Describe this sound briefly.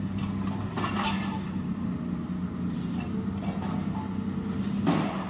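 High-reach demolition excavator's diesel engine running steadily.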